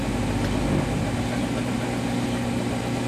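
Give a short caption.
Gorman HDH CNC coil winder running steadily, its 1-horsepower permanent-magnet DC motor turning the spindle as it winds two strands of 11-gauge copper wire onto coil forms: an even machine hum with a steady low tone.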